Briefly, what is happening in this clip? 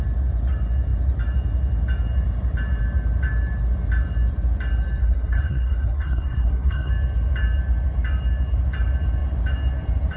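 CSX GE diesel locomotives rolling slowly past with a deep, steady engine rumble.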